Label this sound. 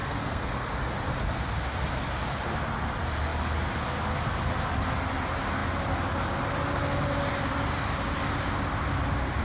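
background noise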